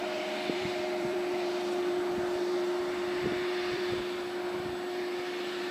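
Steady mechanical hum holding one constant tone over a light hiss, with a few faint taps.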